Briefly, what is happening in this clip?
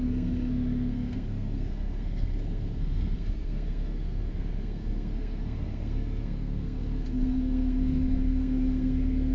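Double-decker bus engine running under way, heard from inside the bus, with a burst turbo exhaust.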